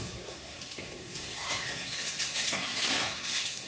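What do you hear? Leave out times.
Applause from a small audience tailing off.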